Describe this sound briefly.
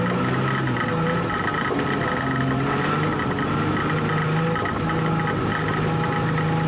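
Street stock race car's engine heard from inside the caged cockpit, running loud and steady, its pitch rising and falling in short swings as the throttle is worked.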